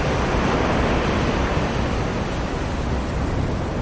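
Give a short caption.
Sea surf washing steadily onto a beach.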